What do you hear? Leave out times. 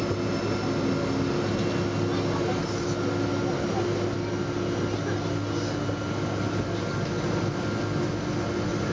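Steady cabin noise of a Boeing 777 with GE90 engines taxiing at idle after landing: an even low hum with a few steady held tones above it.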